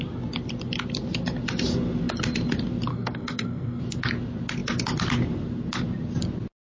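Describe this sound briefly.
Keyboard typing: an irregular run of quick keystroke clicks over a faint steady hum.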